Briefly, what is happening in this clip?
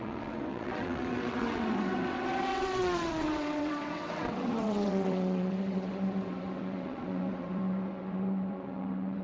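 Aston Martin DBR9 GT1's 6.0-litre V12 race engine.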